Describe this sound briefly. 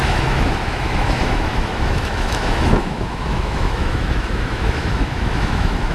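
Steady road and traffic noise heard from a bicycle riding among cars at 30–40 km/h: a continuous low rumble of passing vehicles and air rushing past.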